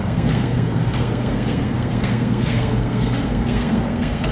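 Footsteps on a bare concrete floor, soft short taps about twice a second, over a steady low hum.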